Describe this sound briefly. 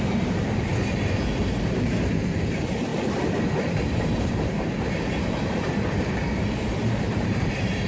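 Covered hopper cars of a BNSF freight train rolling past close by: steel wheels running over the rails in a steady, loud rumble and clatter.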